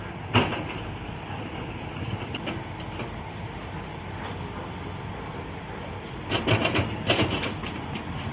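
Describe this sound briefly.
Diesel engines of hydraulic excavators and dump trucks running steadily.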